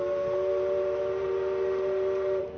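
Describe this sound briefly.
Steam chime whistle of the Mark Twain sternwheel riverboat blowing two long blasts.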